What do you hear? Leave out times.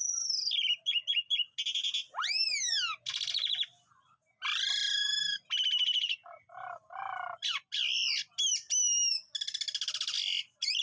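Asian pied starling singing in full voice.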